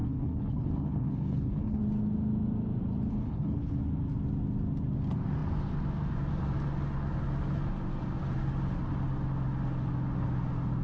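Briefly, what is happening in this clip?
2012 Dodge Challenger R/T's 5.7-litre Hemi V8 running under way.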